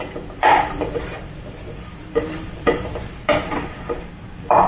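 A metal spoon knocking against a metal cooking pan about six times while mashed potato bhaji is stirred, the first knock the loudest, each one ringing briefly.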